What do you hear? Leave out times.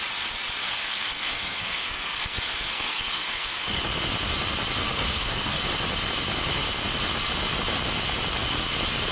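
ATLAS band sawmill running, its motor and spinning blade giving a steady loud hiss with a high whine.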